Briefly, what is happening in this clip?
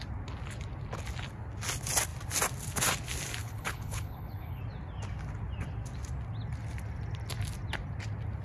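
Footsteps scuffing on a concrete tee pad during a disc golf drive's run-up and throw.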